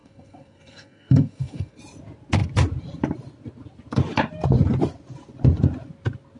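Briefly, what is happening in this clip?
Sharp plastic knocks and clicks of an Acer Aspire 4710 laptop being handled: the lid shut, and the laptop turned over and set down on a table.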